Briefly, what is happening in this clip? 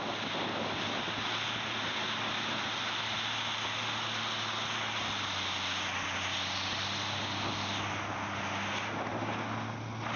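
Marine engine running steadily at high revs under a loud, constant rush of water spray and wind.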